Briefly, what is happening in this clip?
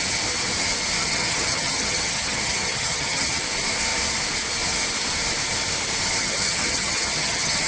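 Detroit Diesel Series 60 inline-six turbo diesel running at full throttle under heavy dynamometer load, held at a steady roar around 1800 to 1950 rpm, with a steady high-pitched whine over it.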